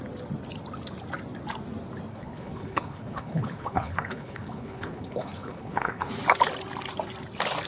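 Small waves lapping and sloshing at the shoreline, with scattered small ticks. In the last second or so a fishing lure retrieved into the shallows splashes at the surface.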